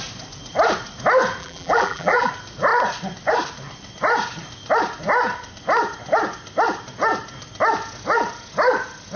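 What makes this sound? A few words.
dog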